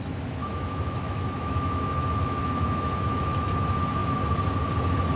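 On-screen spinning name wheel's tick sound from a laptop: the ticks come so fast that they merge into one steady high tone, and they begin to break apart as the wheel slows near the end. A low steady rumble runs underneath.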